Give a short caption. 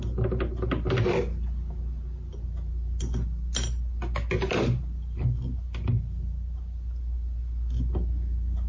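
Handling sounds of tying jute twine around a glass mason jar with a metal pump lid: soft rustling with scattered light clicks and knocks.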